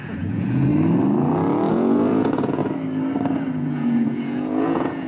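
Race car engine revving up in a long rising sweep, then holding at high revs as the car accelerates across the course, with a few sharp cracks along the way.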